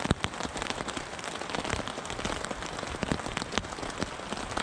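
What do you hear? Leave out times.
Rain falling on the AquaQuest tarp overhead: a steady hiss with many irregular sharp drop hits.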